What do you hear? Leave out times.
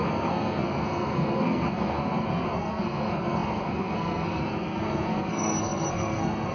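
Interior noise of a Scania K280UB city bus heard from the passenger cabin: its Scania DC09 diesel engine and drivetrain run steadily under a low rumble.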